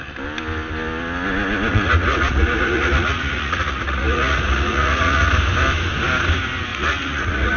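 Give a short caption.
Dirt bike engine being ridden hard, its pitch rising and falling again and again with throttle and gear changes.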